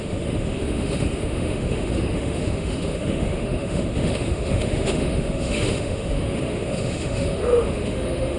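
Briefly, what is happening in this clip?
Wind buffeting the microphone of a helmet camera on a moving bicycle: a steady low rumble.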